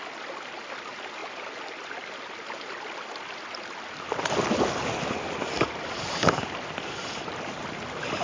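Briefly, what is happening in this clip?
Shallow creek water flowing in a steady rush.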